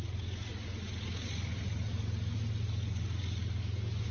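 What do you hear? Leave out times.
A steady, low engine rumble that holds at an even level, with some hiss higher up.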